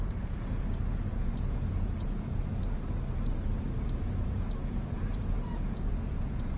八斗子漁港, Keelung City - In the fishing port
Traffic Sound, In the fishing port